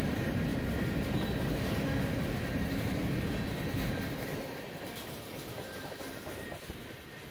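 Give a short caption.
Freight train cars rolling past at close range, steel wheels rumbling and clattering over the rail.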